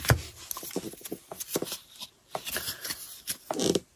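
Baseball trading cards being slid and flicked one behind another in the hands: a run of short, irregular papery clicks and rustles, the sharpest just after the start.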